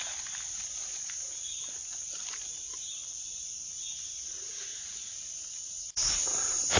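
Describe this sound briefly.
A steady, high-pitched insect chorus.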